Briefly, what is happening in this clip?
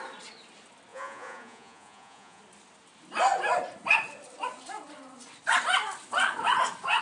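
Small dogs, Yorkshire terriers among them, barking: a few scattered barks.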